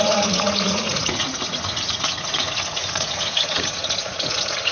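Fish pieces deep-frying in hot oil in a steel karahi: a steady sizzle with many small crackling pops.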